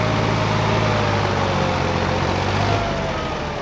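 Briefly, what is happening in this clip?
John Deere tractor's diesel engine running under load as it hauls a trailer loaded with a road roller through sand.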